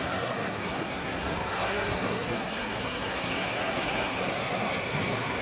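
Steady background noise of a car assembly hall, with a faint high whine that drifts slightly lower in the second half.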